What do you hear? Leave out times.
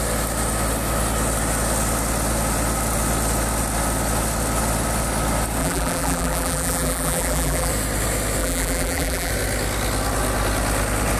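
Fiat 640 tractor's four-cylinder diesel engine running steadily.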